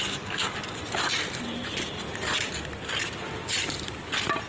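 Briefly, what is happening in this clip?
Footsteps of several people walking, crunching irregularly on the ground.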